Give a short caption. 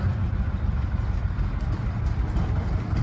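Lanz Bulldog tractors' single-cylinder two-stroke hot-bulb engines chugging with a steady, even beat as they drive past.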